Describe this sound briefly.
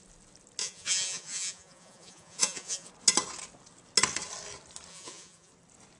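Beef and chorizo with chopped onion sizzling steadily in a stainless steel pan.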